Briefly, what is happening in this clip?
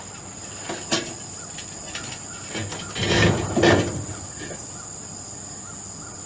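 A steady, high-pitched insect chorus, typical of crickets on a summer evening, with a handful of short knocks and clatters from things being handled on a metal table.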